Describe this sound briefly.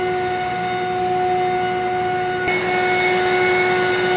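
AXYZ 4012 CNC router's 10 HP high-speed spindle running with a steady high whine while the bit cuts a fibreboard sheet.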